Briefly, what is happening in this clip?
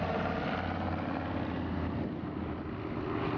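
Formation of vintage piston-engined propeller aircraft droning overhead.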